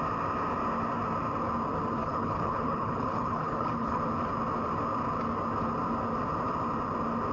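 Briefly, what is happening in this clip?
Steady in-cabin drone of a Porsche flat-six engine and tyre and road noise at highway speed, muffled by being recorded through an action camera's sealed waterproof dive case.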